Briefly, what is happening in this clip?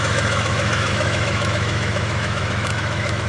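Diesel-electric freight locomotives running with a steady low drone, under a steady rushing noise, as the train moves away.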